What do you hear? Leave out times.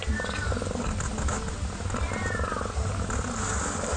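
Mother cat purring steadily and evenly while she grooms her newborn kittens.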